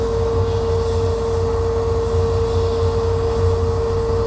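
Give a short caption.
Laser cutter running while it cuts a thin wooden sheet: a steady machine hum with one constant pitched tone, a low drone beneath and an airy hiss, never changing.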